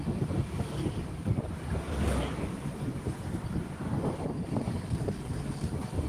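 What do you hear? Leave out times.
Riding noise from a camera mounted on a moving motorcycle: wind buffeting the microphone over the drone of the engine and tyres, steady throughout.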